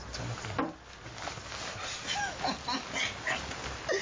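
A single sharp click about a second in, then a few brief, soft voice sounds from a couple in bed.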